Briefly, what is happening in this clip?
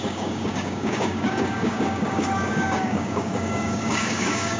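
First Great Western High Speed Train (InterCity 125) running past along the platform: a loud diesel drone and wheel noise, with thin wheel squeals.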